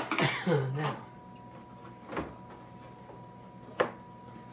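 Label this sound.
plastic cover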